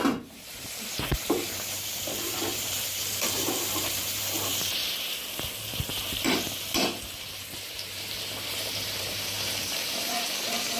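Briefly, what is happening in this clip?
Vegetable biryani mixture sizzling and bubbling in an aluminium pot while a ladle stirs it, a steady hiss. The ladle knocks sharply against the pot several times.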